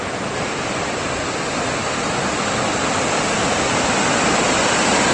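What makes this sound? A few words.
stream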